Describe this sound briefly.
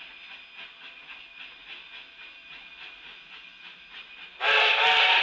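A narrow-gauge steam train rolls along with a steady low clatter and faint rhythmic clicking.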